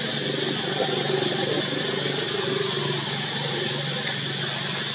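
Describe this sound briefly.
Steady outdoor background: a continuous high hiss over a low steady hum, with no distinct event.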